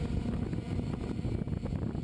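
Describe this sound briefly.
Drone's motors and propellers running in flight, heard from the onboard camera: a steady low hum over a rushing noise.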